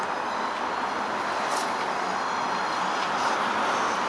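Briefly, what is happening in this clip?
Elevated subway train passing on the overhead tracks.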